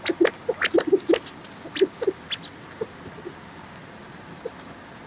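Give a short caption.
California quail feeding: a quick run of short, soft pecks and clucks.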